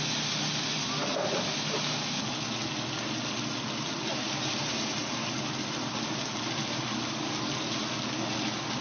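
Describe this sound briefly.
Kobe beef steak sizzling on a steel teppanyaki griddle, a steady frying hiss, with two sharp metal clinks on the plate.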